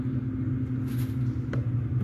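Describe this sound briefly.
A steady low hum.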